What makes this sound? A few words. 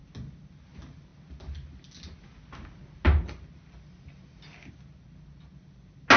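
thump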